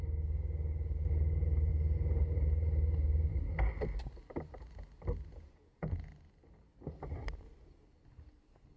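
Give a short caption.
Motorcycle on the move, heard from its own camera.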